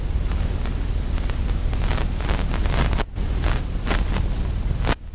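Steady static-like hiss that drops out briefly twice, about halfway through and again near the end, with a few faint clicks in it.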